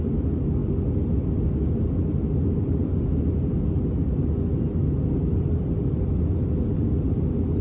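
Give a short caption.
Steady low rumble inside the cabin of an Airbus A320-232 airliner in flight: airflow and engine noise from its IAE V2500 turbofans, unchanging throughout.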